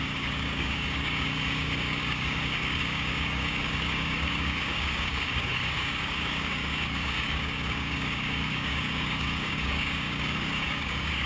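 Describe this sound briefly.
V-twin cruiser motorcycle engine running steadily at cruising speed, with the pitch shifting slightly a couple of times, under a steady rush of wind and road noise over the bike-mounted microphone.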